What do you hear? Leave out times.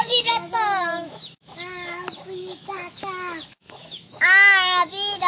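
Toddlers' high-pitched voices babbling and calling out in short bursts.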